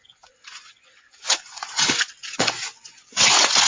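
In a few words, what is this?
dry leaves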